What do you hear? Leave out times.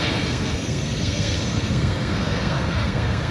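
Jet airliner engines.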